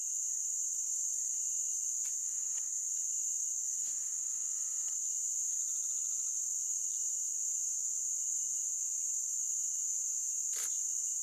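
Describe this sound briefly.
Dense, steady chorus of insects, one continuous high-pitched trill.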